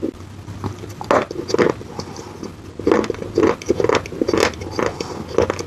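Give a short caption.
Close-up crunching as hard chunks of grey edible clay are bitten and chewed: an irregular series of sharp crunches with short pauses between.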